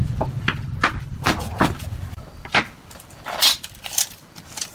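Wooden boards being handled and knocked down onto a concrete floor: about five sharp separate knocks in the first three seconds, the loudest about one and a half seconds in, then softer scuffs and clicks.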